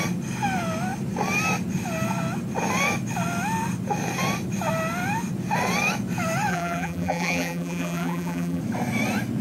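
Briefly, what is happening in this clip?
A sleeping toddler's stridor from croup.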